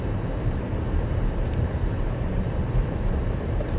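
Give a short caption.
Steady low rumble of a vehicle driving on a snow-covered highway, heard from inside the moving vehicle.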